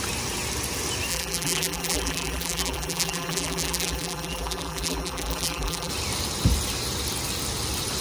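Beef slider patties and onions sizzling steadily on a Blackstone flat-top griddle. A short, low thump about six and a half seconds in.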